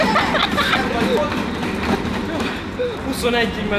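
Excited voices shouting and cheering, over a steady low rumble from a curved non-motorised treadmill being sprinted on.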